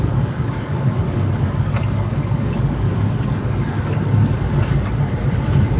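A car driving at motorway speed, heard from inside the cabin: a steady low rumble of engine and tyre noise.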